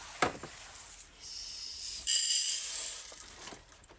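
Dry rice grains poured from a bag into a plastic measuring cup, a hissing rattle lasting about a second and a half in the middle, after a light click about half a second in.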